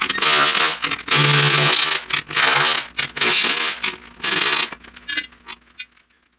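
Small cordless driver with a T45 Torx bit spinning out bumper bolts in about five short whirring bursts, its pitch wavering with the trigger. A few light clicks follow near the end.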